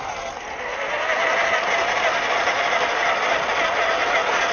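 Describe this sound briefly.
Electric motor and gearbox of a small-scale RC off-road truck whining under throttle.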